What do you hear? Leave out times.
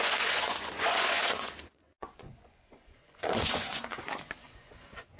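A car tyre rolling over and crushing things on asphalt, in three separate bursts of crunching and cracking.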